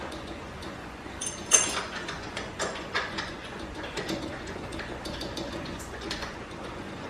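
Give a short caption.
Small metal clicks and clinks of a clamp and its bolts being fitted by hand around the joint between a Seccua UrSpring filter module and its valve head.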